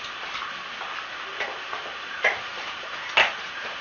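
Wood fire crackling in a fireplace: a faint steady hiss with a few irregular sharp pops, the loudest near the end.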